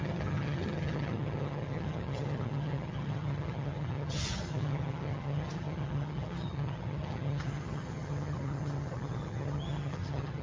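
Diesel locomotive engine running with a steady low drone as the locomotive rolls slowly along the tracks. About four seconds in there is one short, sharp hiss of air, typical of the air brakes.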